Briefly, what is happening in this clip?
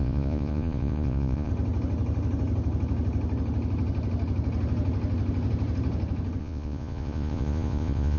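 Engine of a wooden river passenger boat running steadily under way, a loud, even low drone.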